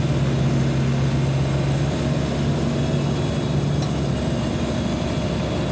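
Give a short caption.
SANY mini excavator's diesel engine running steadily under hydraulic load while it digs.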